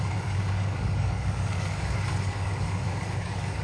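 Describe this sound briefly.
Rice combine harvester's diesel engine running steadily, a low hum under a broad machinery clatter.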